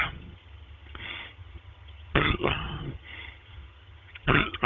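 A man coughing and clearing his throat in several short, rough bursts, the last two close together; the coughing comes after shotgunning beer.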